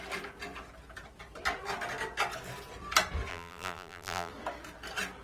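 Irregular clicks, taps and short scrapes of a sheet-metal exhaust fan housing being handled and worked loose, with one sharper knock about three seconds in.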